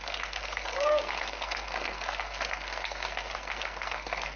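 Audience applauding, a steady patter of many hands clapping, with one brief voice-like whoop about a second in.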